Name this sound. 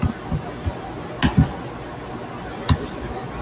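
mouse click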